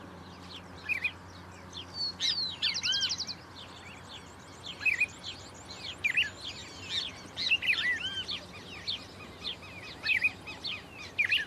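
Several wild birds singing and calling: short arched chirps coming every second or so, with a fast high trill about two and a half seconds in.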